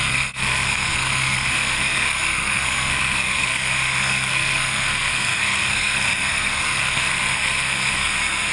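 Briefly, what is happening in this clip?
Steady drone of a twin-engine Aircam's engines and propellers in low flight, mixed with rushing air, heard from a camera mounted on the float.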